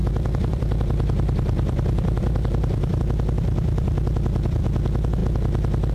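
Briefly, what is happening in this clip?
Can-Am Outlander XMR ATV engine idling steadily while the machine stands still, with water rushing through a breached beaver dam behind it.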